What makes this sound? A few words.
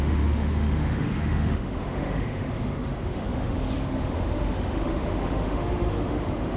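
ambient noise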